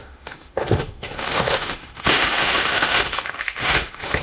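Plastic packaging crinkling and rustling in quick crackles as a part is pulled out of its wrapper, starting about half a second in.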